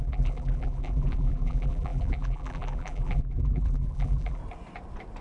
Nabrzeże Beniowskiego, Gdynia, Polska - Ropes striking the mast of a small yacht.
Sunny autumn day in the marina. Moderate wind, wooden platform, walking people, seagulls. Olympus LS11
Gdynia, Poland, 29 October 2016, ~14:00